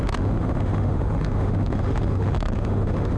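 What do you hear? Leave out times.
Car driving at highway speed, heard from inside the cabin: a steady, loud low engine drone under road and wind rumble, with scattered clicks.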